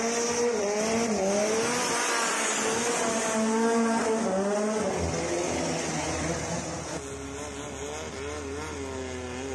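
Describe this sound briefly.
Thai longtail boat engines running loud: a steady low drone under the rush of water.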